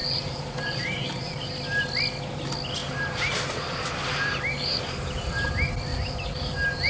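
Outdoor bush ambience: a small creature's short chirping call repeating about once a second, a flat note followed by a rising one, over a low steady hum.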